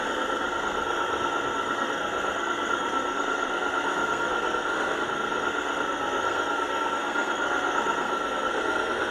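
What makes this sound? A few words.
RC truck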